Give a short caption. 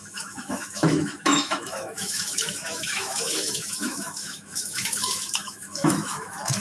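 Eating by hand: wet chewing and mouth sounds, with fingers mixing rice on a steel plate and scattered small clicks.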